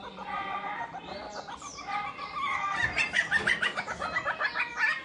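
Rapid chattering, clucking-like animal calls that grow busier and louder about halfway through.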